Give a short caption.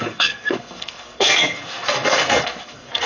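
Laboratory glassware clinking and knocking together in a tub, with the rustle of a plastic bag, as it is handled; a string of irregular sharp clinks and scrapes.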